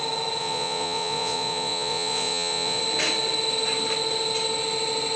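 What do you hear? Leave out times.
Steady electrical whine and hum from a Lenze SMVector frequency inverter running under test after repair, several fixed tones held without change. A few faint clicks come in along the way.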